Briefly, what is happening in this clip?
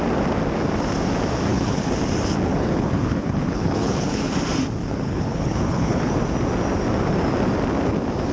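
A 23-foot river-racing jet boat's 2000-plus-horsepower gas turbine running at speed: a loud, steady roar with a high whine that rises and falls.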